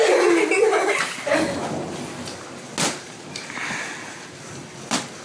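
Two sharp smacks about two seconds apart: boxing gloves landing punches.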